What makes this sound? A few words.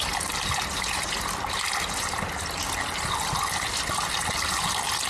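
water trickle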